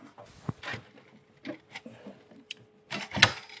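Light clicks, knocks and rustling as a small model airplane is picked up off a shelf and handled, with a louder rustle near the end.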